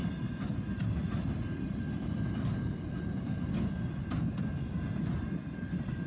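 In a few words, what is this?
freight train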